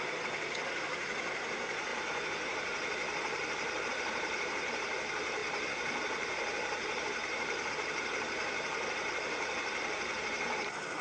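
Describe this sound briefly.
Bridgeport milling machine cutting a half-inch keyway in a shaft with a coated high-speed-steel two-flute end mill under power feed: steady spindle and cutting noise.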